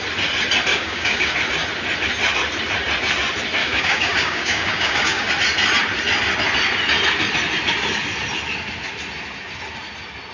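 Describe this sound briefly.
A freight train of BOXN HS open wagons rolling past close by, steel wheels clattering over rail joints with a high squeal at times.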